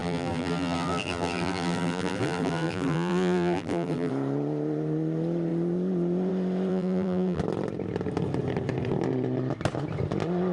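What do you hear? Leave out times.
Rally car engines revving hard at full throttle through gravel stage corners. The pitch climbs and drops several times with gear changes and lifts, with sharp cracks and clatter in between.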